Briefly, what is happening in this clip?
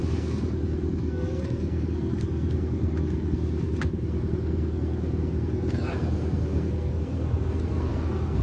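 Peugeot 3008 GT's 1.6-litre petrol engine idling steadily, heard from inside the cabin, with a couple of light clicks from handling the plastic-covered seat.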